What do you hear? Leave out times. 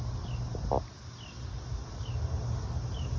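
Insects trilling steadily.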